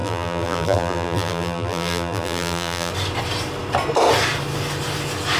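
Wooden rolling pin rolling out dough on a floured wooden chopping board: soft rubbing and rolling, with two sharp knocks on the board, the louder one about four seconds in.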